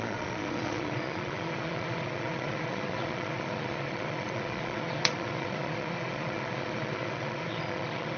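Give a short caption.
Rival microwave oven running with a steady hum.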